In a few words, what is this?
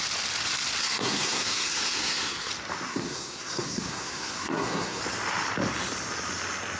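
fireworks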